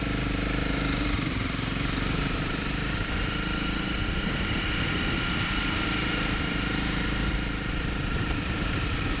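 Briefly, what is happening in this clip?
Honda CRF250's single-cylinder engine running as the motorcycle rides along a wet lane.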